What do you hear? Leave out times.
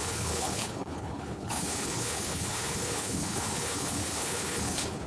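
Automatic spray gun on a reciprocating spray-painting machine hissing as it sprays.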